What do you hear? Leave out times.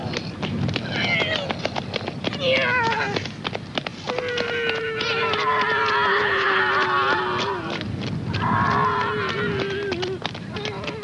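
Boys' voices imitating aircraft engines: several long droning calls, one of them a slow falling 'neeow', with many short clicks in between.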